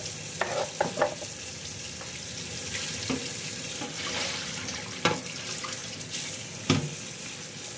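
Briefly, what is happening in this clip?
Food sizzling in a hot pan.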